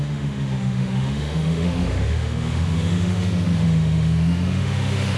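Off-road SUV's engine revving hard under load, its pitch rising and falling, as it churns through a deep mud-and-water hole.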